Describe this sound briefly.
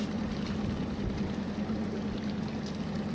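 Boat motor running steadily with a low hum, amid water noise and a few short knocks.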